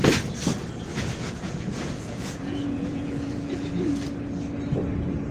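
Cabin noise of a MAZ-105 city bus under way: a steady low rumble with a couple of sharp rattling knocks in the first second. A steady hum comes in about halfway through.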